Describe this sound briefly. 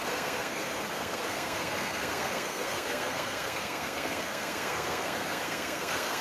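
Heavy rain falling steadily on garden trees and foliage, an even, dense hiss, with a low rumble coming and going now and then.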